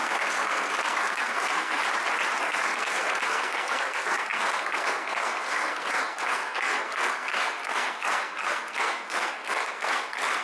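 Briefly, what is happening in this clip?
Audience applauding.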